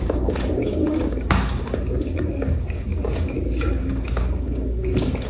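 Feral pigeons feeding and jostling on a windowsill, heard through the window glass: many small taps and scuffles of beaks on seed bowls and feet and wings on the sill, with low cooing twice.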